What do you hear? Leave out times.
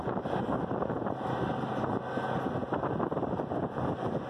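Farmall diesel tractor engine running steadily as it tows a baler along the road, mixed with wind rushing over the microphone.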